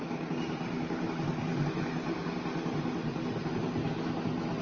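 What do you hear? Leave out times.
Large drums beaten in a fast, continuous roll, giving a steady, dense rumble with no pauses.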